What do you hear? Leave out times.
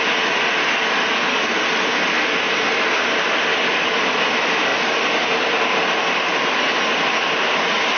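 Jet engines of airliners taxiing, a steady roar with a constant whine running through it.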